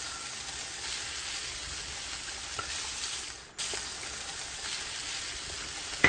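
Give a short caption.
Wooden spoon stirring a pan of simmering chili and knocking against the pan.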